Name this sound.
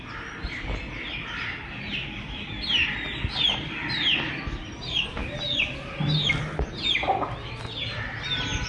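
chicken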